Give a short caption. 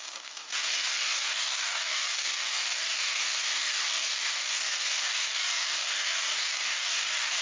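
Chicken wings deep-frying in hot oil in a pot.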